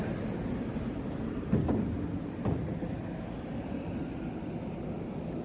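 JCB 3DX backhoe loader with its diesel engine running steadily while its steel bucket works inside a tipped-up steel dumper body. Two sharp metallic clanks come about a second apart, a little before the middle.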